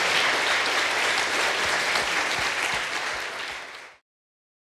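Audience applauding at the end of a panel discussion, a steady clatter of many hands clapping that cuts off abruptly about four seconds in, followed by silence.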